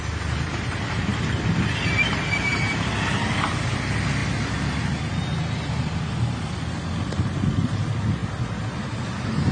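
Outdoor street sound: a steady rumble and hiss of road traffic, with no distinct single event.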